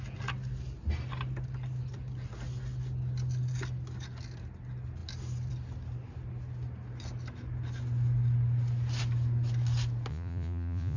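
Gloved hands working the plastic electrical connectors and wiring at the back of a Mazda Miata's ignition coil pack: scattered light clicks and scrapes over a low steady hum that grows louder near the end.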